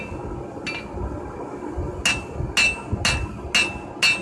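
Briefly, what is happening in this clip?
Hand hammer striking red-hot knife steel on an anvil: a couple of blows.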